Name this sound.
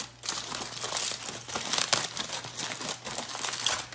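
aluminium foil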